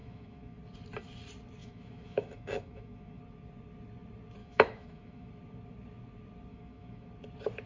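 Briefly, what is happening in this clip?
Chef's knife dicing carrot batonnets on a cutting board.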